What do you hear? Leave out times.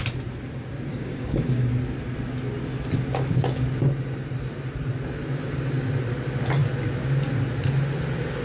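Handling and assembly noises of a wall-fan motor being screwed back together.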